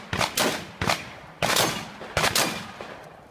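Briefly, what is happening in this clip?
Shotgun fire during a practical shooting stage.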